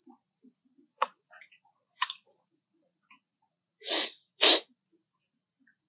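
Macaques grooming at close range: scattered soft clicks and smacks, then two short sneeze-like snorts about half a second apart near the end, the second the louder.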